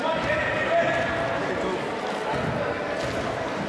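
A basketball bounced on the hardwood gym floor at the free-throw line as the shooter settles before her shot, over a steady murmur of crowd voices in the gym.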